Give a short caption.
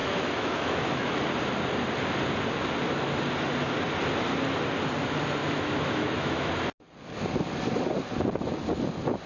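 Landing catamaran under way: a steady, loud rumble and rush from its engines and water, heard from the vehicle deck.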